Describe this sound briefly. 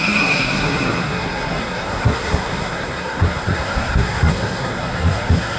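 PKP Intercity ED160 (Stadler FLIRT) electric multiple unit pulling away past the platform.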